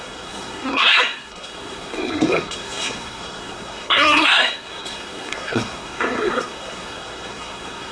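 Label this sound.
dog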